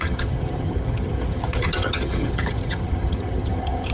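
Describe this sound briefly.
Cutting pliers biting off pieces of a transformer's moulded plastic support: irregular sharp snaps and clicks as the plastic breaks away.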